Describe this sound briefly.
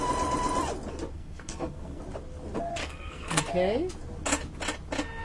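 Husqvarna Viking electric sewing machine stitching in several short runs, its motor whine rising as it speeds up and falling away as it stops.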